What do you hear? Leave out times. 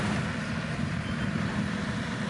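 Diesel engine of a Caterpillar bulldozer running steadily under work, with a constant low rumble and a steady hum above it.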